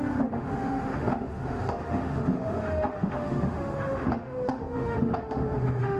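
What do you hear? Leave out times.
Meitetsu 6000-series electric train heard from inside the car as it slows down. The motor and gear whine falls steadily in pitch over a running rumble, with irregular clicks and knocks from the wheels on the rails.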